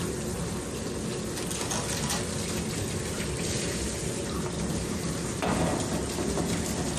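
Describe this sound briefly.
Water running steadily from a handheld shower sprayer over a wet dog's coat in a stainless-steel tub, rinsing out conditioner.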